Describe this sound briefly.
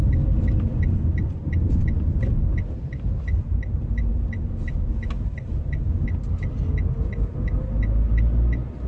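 Car engine and road rumble heard from inside the cabin while driving.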